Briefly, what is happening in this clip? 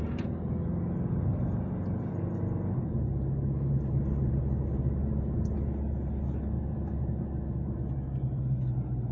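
Nissan Navara Calibre-X pickup driving, heard from inside the cabin: a steady engine hum with road noise.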